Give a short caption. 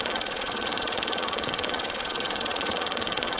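A steady mechanical hum with hiss and a few high, unchanging whining tones.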